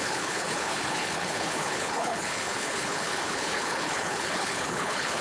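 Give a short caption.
Steady road and wind noise of a vehicle travelling at speed, an even rushing sound with no break or change.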